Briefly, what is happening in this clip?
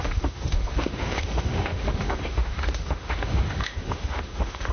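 Close-miked chewing and lip-smacking while eating grilled pork: loud, wet mouth sounds made of a dense run of clicks and smacks over low thumps.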